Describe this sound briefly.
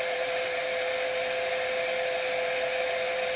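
Heat gun switched on with a click.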